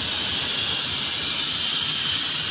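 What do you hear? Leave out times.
Muddy floodwater rushing and pouring in a steady noise.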